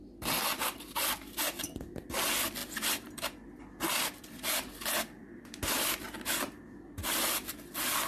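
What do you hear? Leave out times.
Young cabbage being shredded on a hand-held stainless-steel cabbage shredder.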